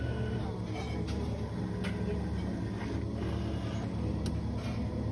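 Self-serve coffee machine running as it dispenses frothed milk into a cup: a steady pump-and-motor hum with a few faint clicks.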